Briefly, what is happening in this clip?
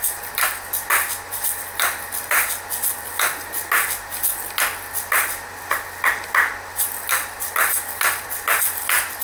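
Asalato (kashaka) being played: the two shells on each cord clack against each other in a rhythm.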